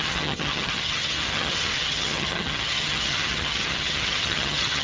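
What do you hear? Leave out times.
Air carbon arc gouging on a steel axle housing: the arc crackles and the compressed-air jet hisses steadily as it blows molten metal out of the welds holding a spring perch.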